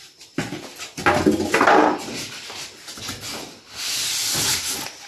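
Styrofoam packing being pulled off a new washing machine's plastic cabinet: irregular rubbing and scraping of foam against the cabinet, loudest about one and a half seconds in, then a hissing rustle about three and a half to four and a half seconds in.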